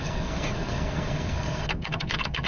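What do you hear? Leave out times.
Three short runs of rapid clicking over a steady low hum.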